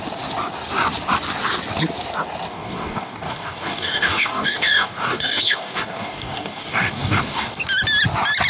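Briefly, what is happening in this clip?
A husky-type dog and a German Shepherd play-fighting, with short, high-pitched yips and whines and rough low noises.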